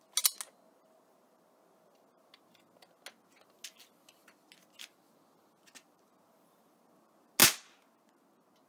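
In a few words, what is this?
air pistol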